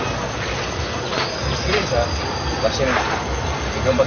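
Steady high-pitched chorus of crickets, with faint voices underneath.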